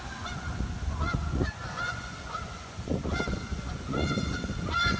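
A flock of geese honking in flight: repeated short, nasal honks from several birds, about two a second, the loudest near the end, over a steady low rumble.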